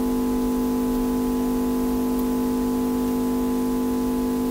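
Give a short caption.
Kaleep 948Q screen separator's vacuum suction pump running with a steady, unchanging hum while it holds the watch screen down on the heat plate.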